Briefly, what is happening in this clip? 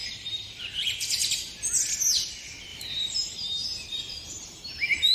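Chorus of songbirds chirping and singing, many short overlapping calls and quick sweeping notes.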